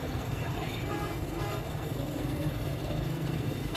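Busy outdoor livestock-market din: a steady low vehicle-engine hum under a constant wash of noise, with scattered crowd voices faintly in the background.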